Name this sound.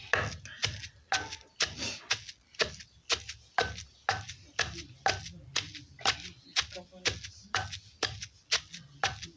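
mortar and pestle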